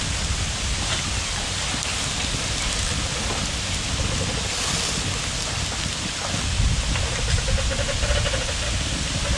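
Marinated pork belly sizzling over a charcoal grill: a steady hiss with a couple of sharp crackles, over a low rumble.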